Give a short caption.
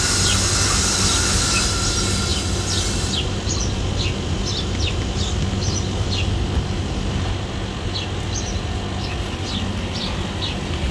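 Outdoor ambience.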